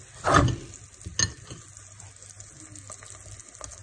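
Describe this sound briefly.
Oil sizzling faintly in a frying pan around melted braided string cheese and sausage slices.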